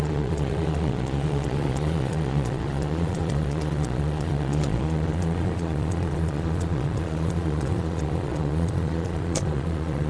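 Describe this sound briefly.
Steady road and engine noise heard from inside a moving car at motorway speed.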